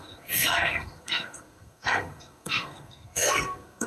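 A woman's short, forceful breaths, a strong exhale about every second and a half with smaller breaths between, in time with the effort of lizard push-ups.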